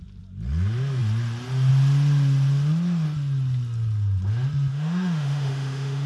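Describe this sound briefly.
Small Suzuki Samurai-type 4x4's engine revving hard and falling back again and again as the jeep churns through deep mud.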